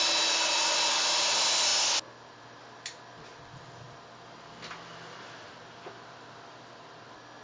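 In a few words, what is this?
machine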